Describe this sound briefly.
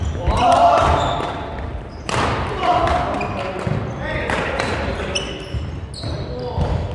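Badminton doubles rallies in a large hall.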